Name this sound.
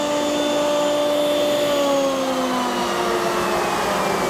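router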